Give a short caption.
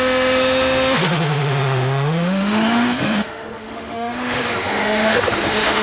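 Citroën Xantia 4x4 rallycross car's 600-hp turbocharged two-litre 16-valve engine running at high revs under hard driving.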